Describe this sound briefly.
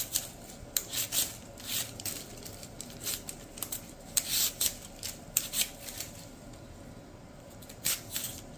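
Small knife paring the skin off a Japanese sweet potato: quiet, irregular short scrapes and clicks as the blade cuts through the peel.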